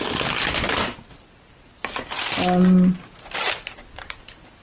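Paper instruction sheet and the clear plastic film over a diamond-painting canvas rustling and crinkling as they are handled, in two short bursts. A brief hummed "hmm" comes between them, about two seconds in.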